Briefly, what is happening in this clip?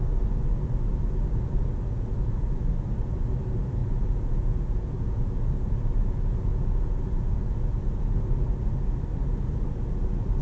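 Steady low cabin rumble of a Jeep Compass 1.5 e-Hybrid cruising at about 80 km/h, heard from inside the car: tyre and road noise mixed with the engine, even throughout.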